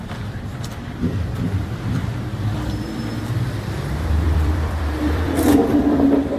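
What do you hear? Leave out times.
Street traffic.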